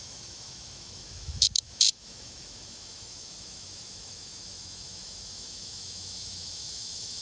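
A male blackish cicada (Cryptotympana atrata) gives three short, harsh buzzing bursts about one and a half seconds in, with a low rustle of handling, as it is held clasped to a female: the brief squawk a male gives when disturbed. A steady high hiss runs underneath.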